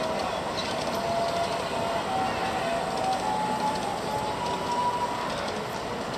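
Ride-on miniature H5-series Shinkansen train running along its narrow ground-level track with riders aboard, its wheels rolling on the rails against a steady open-air background.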